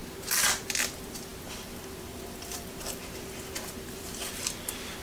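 Leather welding gloves being handled: a short, loud scraping rip about half a second in and a smaller one just after, then faint rustles and light ticks.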